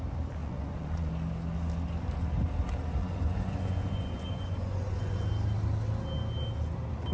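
A vehicle engine idling, a steady low hum. A faint high beep repeats roughly once a second from about halfway in, and there is a sharp click near the end.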